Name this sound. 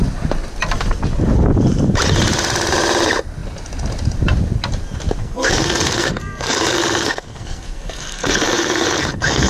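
gel blaster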